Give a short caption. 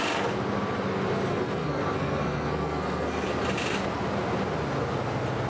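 Inside a Sunwin city bus under way: steady engine drone and road noise. The engine note steps up or down in pitch a few times.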